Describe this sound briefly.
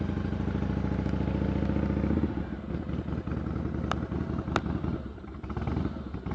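Harley-Davidson V-twin motorcycle engine running.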